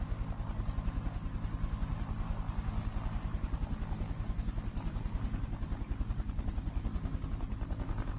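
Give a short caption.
Changhe Z-10 attack helicopter in flight.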